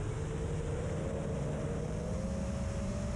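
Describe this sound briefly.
Electric motor and propeller of a small FPV RC aircraft whining steadily.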